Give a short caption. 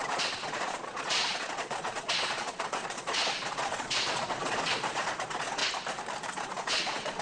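Horse-drawn carriage moving along a wet street.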